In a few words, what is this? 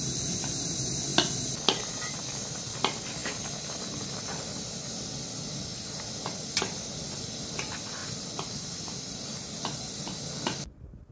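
knife chopping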